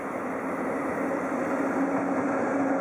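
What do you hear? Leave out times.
JR Freight EF66 electric locomotive hauling a container freight train, approaching and growing steadily louder as it draws near.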